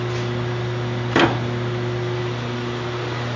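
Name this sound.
hum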